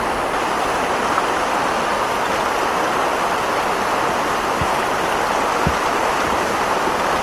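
Steady rush of a shallow river flowing fast over stones, with two short dull knocks about four and a half and five and a half seconds in.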